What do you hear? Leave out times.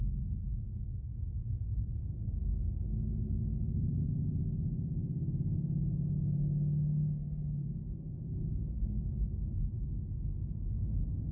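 Ford Mustang GT's V8 engine heard from inside the cabin while driving, a low drone over road rumble.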